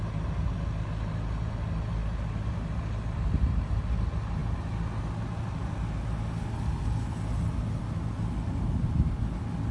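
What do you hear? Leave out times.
Tractor diesel engines running at a steady speed while a tractor-drawn pumpkin seed harvester works.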